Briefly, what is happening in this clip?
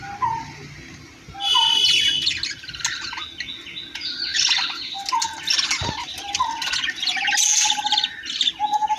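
Budgerigars calling in a cage.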